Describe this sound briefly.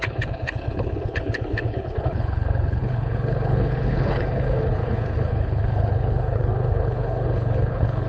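Yamaha FZ25 motorcycle's single-cylinder engine running steadily as the bike is ridden.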